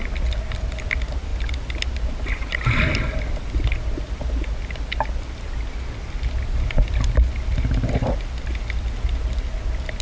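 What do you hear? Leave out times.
Underwater sound picked up by a camera held below the surface while snorkeling: a steady low rumble of water with a faint hum that comes and goes, and a few swells of swishing water movement.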